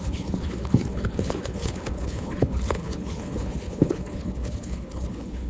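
Wooden spoon stirring thick flour batter in a plastic mixing bowl, with uneven knocks as the spoon hits the side of the bowl.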